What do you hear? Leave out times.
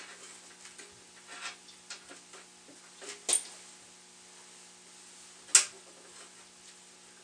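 Scattered light clicks and knocks of metal parts being handled as a drill press head is seated on its column and locked down with a hex key and set screws, over a steady low hum.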